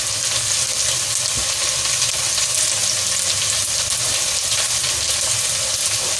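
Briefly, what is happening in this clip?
Sliced onions sizzling as they fry in oil in a non-stick kadai, with the light scrape and tap of a spatula stirring them. The sizzle stays steady.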